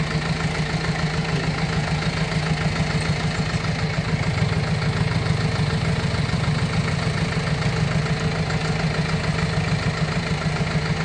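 Heavy truck's diesel engine idling steadily, with an even low chugging.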